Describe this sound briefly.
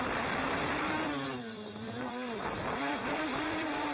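Quadcopter drone's electric motors and propellers buzzing in flight, the pitch rising and falling again and again as the throttle changes.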